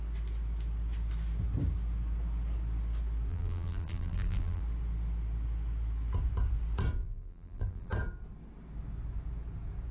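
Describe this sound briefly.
Hammer blows on a punch against a steel hydraulic-ram gland cap held in a bench vise, knocking out the centre-punch stakes that lock its seal in: sharp metal-on-metal taps in short clusters.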